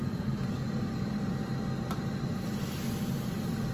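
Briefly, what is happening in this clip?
A commercial wok range's gas burner running loudly and steadily under a wok of stir-frying beef, with the food sizzling.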